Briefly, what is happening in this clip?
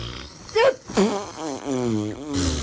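A deep, drawn-out vocal noise, a person's voice slowed right down, wavering up and down in pitch.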